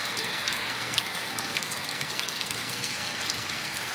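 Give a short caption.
Steady rain falling on a street, pavement and lawn, an even hiss with many scattered closer drops ticking.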